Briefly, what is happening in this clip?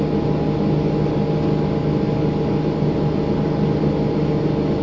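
A steady mechanical hum holding several fixed pitches.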